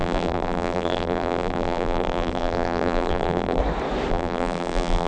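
Steady outdoor rushing noise, with a few faint, short bird chirps scattered through it.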